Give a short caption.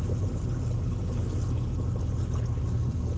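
An engine running steadily at idle, a low, even drone that holds unchanged throughout.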